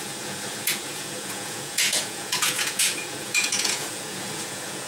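Sharp clicks and light knocks of kitchen utensils and containers being handled: one about a second in, then clusters between two and four seconds in, over a faint steady hiss.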